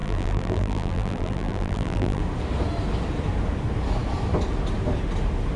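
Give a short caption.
Steady low rumble of an underground metro station, heard while riding a long escalator down, with a few faint clicks.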